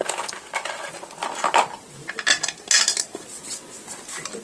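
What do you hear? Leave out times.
Scattered small clicks and metallic taps from hands fitting a horn tweeter's back cover and screws onto the driver body, irregular.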